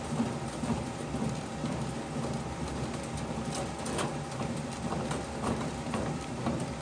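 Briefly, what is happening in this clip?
Aluminium alloy BBCOR baseball bat being turned by hand through a bat roller's pressure rollers during a heat-roll break-in. It makes a continuous pattering crackle of small irregular clicks, over a steady low hum.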